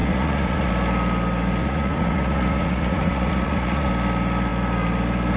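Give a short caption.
Kubota tractor's diesel engine running steadily under load as its front blade pushes deep snow.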